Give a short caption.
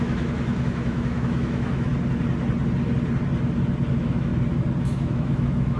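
Steady low hum of running machinery, with several held low tones and an even level throughout.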